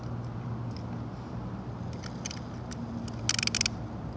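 Plastic Beyblade launcher clicking as a ripcord is threaded into it: a few light ticks, then a quick burst of sharp rattling clicks about three and a half seconds in.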